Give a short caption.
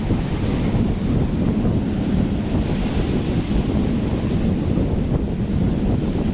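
Rough sea surf breaking and washing around a concrete pier, a steady rush of water with wind buffeting the microphone.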